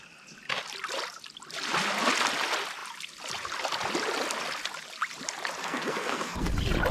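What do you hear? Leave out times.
Kayak paddle strokes splashing and water lapping against the hull.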